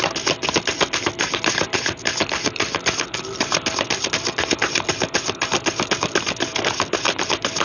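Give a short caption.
A deck of tarot cards being shuffled by hand.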